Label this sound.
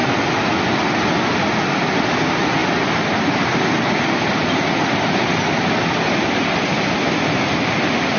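river rapids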